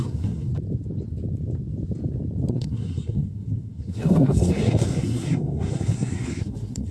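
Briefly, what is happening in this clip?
Wind buffeting the microphone on an open boat.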